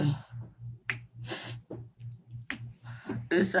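A few sharp clicks and short rustles from someone moving about close to the phone, over a faint low hum that pulses two or three times a second.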